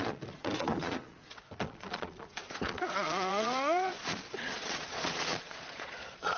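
Black plastic bin bags crackling and rustling as hands rummage through a wheelie bin, with a short wavering vocal sound about halfway through.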